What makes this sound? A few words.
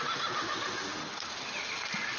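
horse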